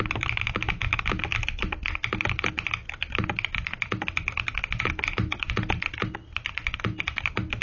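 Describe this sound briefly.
Fast, continuous typing on a modded, gasket-mounted Freebird 60 mechanical keyboard with stock Prevail Epsilon linear switches, an FR4 plate and Japanese BOW keycaps: dense rapid key clacks.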